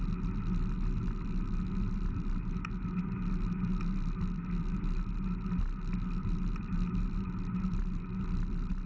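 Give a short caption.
Steady wind and road noise from riding a Fuji Newest 3.0 road bike, picked up by a handlebar-mounted camera.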